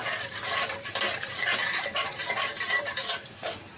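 A spatula stirring and scraping thin masala gravy in a metal kadhai, with irregular clinks against the pan over a low sizzle of the simmering gravy.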